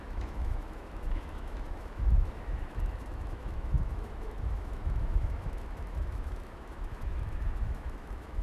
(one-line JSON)
{"title": "Nossa Senhora do Pópulo, Portugal - Átrio EP2, ESAD.CR", "date": "2014-03-03 18:40:00", "description": "An out door place form ESAD.CR, neer of forest. Mostly used by students and teachers", "latitude": "39.39", "longitude": "-9.14", "timezone": "Europe/Lisbon"}